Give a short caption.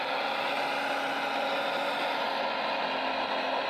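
Steady whine of a radio-controlled scale Liebherr R970 excavator's hydraulic pump, its pitch rising and falling now and then as the boom and log grapple are worked.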